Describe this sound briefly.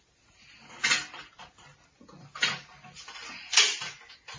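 Folding kick scooter being unfolded by hand.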